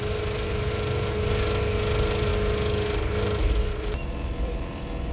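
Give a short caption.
Engine and road rumble of a moving air-conditioned coach, heard inside the cabin.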